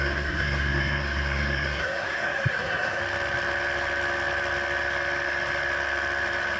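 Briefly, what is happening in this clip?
Paramotor engine running steadily in flight.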